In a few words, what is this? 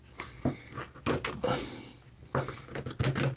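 epoxy cracking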